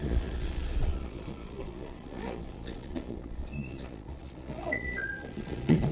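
Running noise of a Nippori-Toneri Liner car, a rubber-tyred automated guideway train, heard from inside: a steady low rumble, with a few brief high squeaks about four and a half seconds in and a knock near the end.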